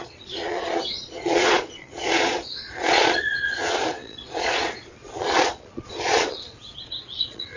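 Milk squirting from a Beetal goat's teats into a plastic bucket already holding milk during hand-milking: a faint, regular series of frothy swishes, about one and a half a second, as the hands strip the teats in turn.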